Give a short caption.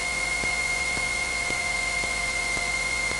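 Cessna 172N's four-cylinder engine and propeller drone heard inside the cabin, a steady hiss with a constant hum of fixed tones.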